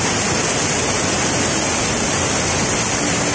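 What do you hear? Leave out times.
Waterfall: falling water making a steady, loud, even rush with no breaks.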